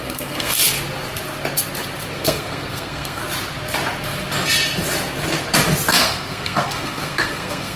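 Scattered light knocks and rustles of packaging being handled, with a sharper cluster of knocks about two-thirds of the way through.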